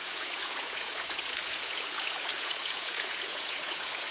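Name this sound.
stream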